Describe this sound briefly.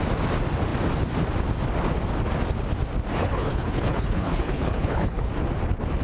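Loud, steady wind rush over the onboard camera microphone of a Skywalker RC plane in flight, low and buffeting, as the plane comes down low over the fields.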